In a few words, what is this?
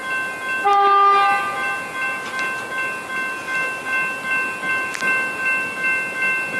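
crossing bell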